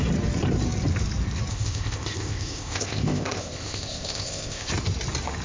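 Meat-filled flatbreads sizzling in oil on a hot iron griddle, a steady frying hiss, with a few sharp clicks of metal tongs as the breads are placed and turned; the loudest click comes about half a second in.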